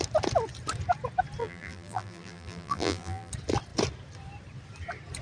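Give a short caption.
Grey francolin giving soft, short clucking notes at irregular intervals, mixed with sharp clicks, rather than its loud repeated 'ka-tee-tar' call.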